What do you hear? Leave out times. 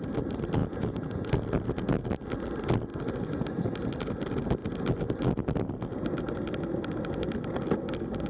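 Rushing wind and tyre/road noise on a camera microphone riding along on a road bike, with frequent small knocks from bumps in the road.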